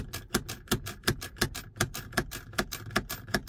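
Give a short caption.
Driver's seatbelt buckle release button in a 2023 Subaru Forester, pressed over and over with the latch plate held in.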